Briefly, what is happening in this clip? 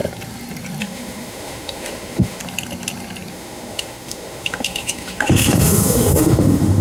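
Fishing tackle handled close to the microphone: scattered light clicks and clinks.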